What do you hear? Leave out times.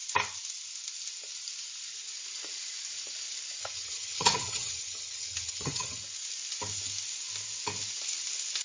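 Onion wedges dropped a few at a time into a hot nonstick frying pan, sizzling steadily. Scattered knocks and clatters come as the pieces land and a silicone spatula moves them about.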